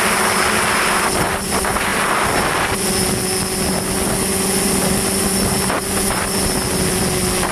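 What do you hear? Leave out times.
RC aircraft's motor and propeller humming steadily, heard from the onboard camera.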